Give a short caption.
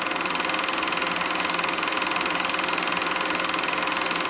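Film projector running: a steady, fast mechanical clatter.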